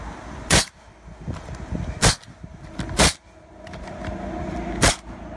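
Pneumatic roofing nail gun firing nails through asphalt shingles: four sharp shots, spaced unevenly one to two seconds apart.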